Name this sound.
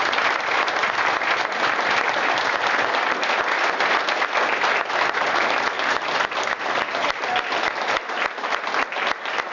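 applause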